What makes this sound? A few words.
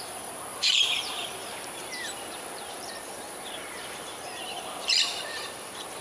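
birds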